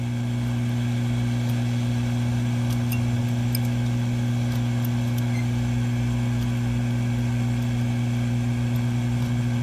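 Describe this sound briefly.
Hot air rework station blowing onto a circuit board, a steady low hum.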